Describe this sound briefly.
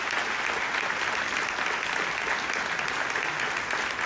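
Audience applauding steadily, many hands clapping at once.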